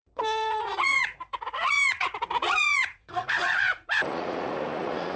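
A rooster crowing: a held note, then several short calls that arch up and fall in pitch. About four seconds in it cuts to a steady rushing noise.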